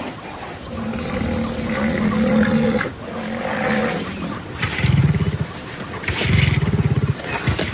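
Young lions growling: a long low growl, then three louder pulsing growls over the second half.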